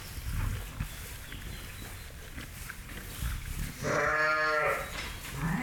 New Born Lambs in the lambing shed. - Bredenbury, herefordshire, UK
2 hour old lamb with its mother in the lambing shed with others. Recorded on the floor of the shed very close to the lamb and ewe with a Sound Devices MIx Pre 3 and 2 Beyer lavaliers.